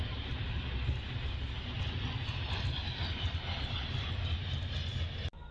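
Double-stack intermodal freight train passing at speed: a loud, steady rumble of wheels on rail and rattling container cars. It cuts off abruptly about five seconds in, leaving a much quieter background.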